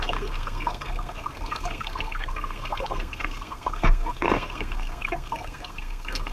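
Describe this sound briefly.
Water trickling and dripping as a kayak is paddled through calm water, with small splashes from the paddle strokes.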